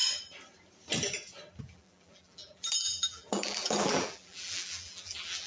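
Metal tools and parts clinking and knocking as a steering rack is worked on under a lifted car: a few sharp separate clinks, the brightest and most ringing about two and a half seconds in, followed by a rougher handling noise.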